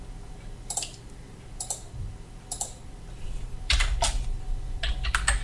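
Scattered clicks and key taps from a computer keyboard and mouse, about nine in all, coming closer together in the last two seconds.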